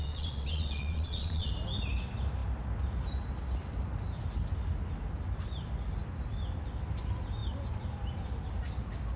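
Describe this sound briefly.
Small birds chirping in short, repeated calls.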